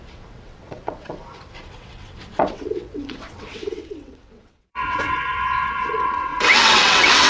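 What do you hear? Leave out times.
Screwdriver turning screws into a pine board, with small scattered clicks, while pigeons coo in the background.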